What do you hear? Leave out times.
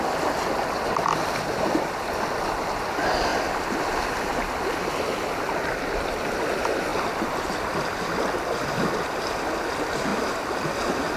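River current flowing steadily, an even rush of water, with a few faint clicks.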